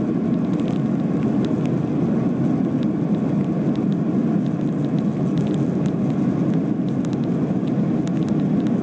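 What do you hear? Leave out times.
Boeing 757-200's twin turbofan engines spooling up to takeoff thrust, heard from inside the cabin: a faint rising whine.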